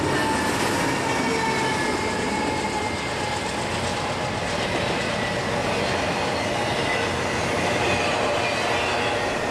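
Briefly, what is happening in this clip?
Norfolk Southern freight train.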